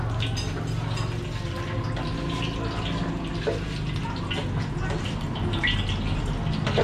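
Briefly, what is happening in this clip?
Wok frying over a gas burner: a steady low burner rumble under a watery frying sizzle, with occasional light clinks of the steel ladle against the wok.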